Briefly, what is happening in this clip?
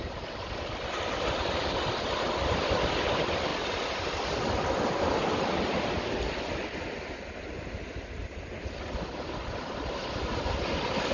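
Ocean waves breaking and washing up the beach.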